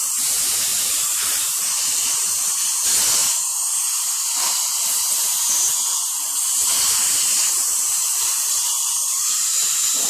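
Dental drill and high-volume suction tube running in a patient's mouth: a loud, steady high-pitched hiss.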